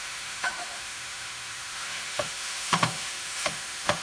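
Marinated chicken pieces and chopped vegetables sizzling in oil in a stainless steel pan, a steady hiss. A wooden spoon stirs them, knocking against the pan several times, mostly in the second half.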